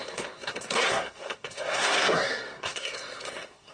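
Hands handling the plastic floor head of an upturned Miele upright vacuum, picking threads and debris off the brush roll: irregular plastic clicks and scraping, with two louder rustling stretches about one and two seconds in.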